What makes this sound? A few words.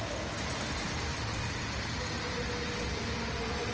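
roller coaster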